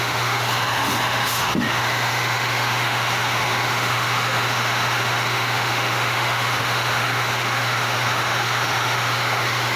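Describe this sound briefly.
Electric heat gun blowing steadily with an even motor hum as it heats a vinyl seat cover to shrink out the wrinkles.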